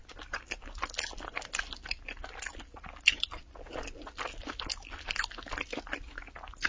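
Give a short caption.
Close-miked eating: a person chewing a mouthful of sticky yellow grain and meat, with a dense, irregular patter of small wet mouth clicks and smacks.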